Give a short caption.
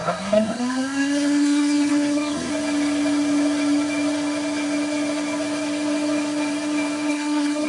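High-powered countertop blender, with its sound-enclosure cover closed, blending a pineapple and spinach smoothie.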